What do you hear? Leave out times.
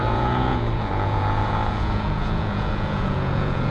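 Underbone motorcycle engine of about 150 cc running under way, its pitch repeatedly climbing and dropping as the rider accelerates and changes gear.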